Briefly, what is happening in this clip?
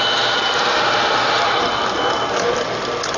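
Tape drive of a Panasonic RQ-705 portable reel-to-reel running.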